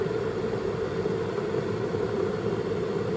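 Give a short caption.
Electric kettle heating water toward the boil: a steady rushing noise that grows slowly louder.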